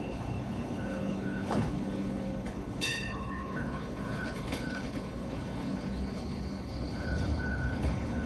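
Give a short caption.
Hong Kong Light Rail Phase V train pulling out of a stop and rolling past with a steady low rumble.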